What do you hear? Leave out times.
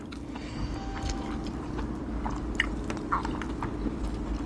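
Close-miked eating: people chewing and biting food, with scattered sharp mouth clicks and crunches over a steady low hum.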